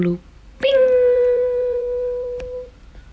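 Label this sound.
ringing note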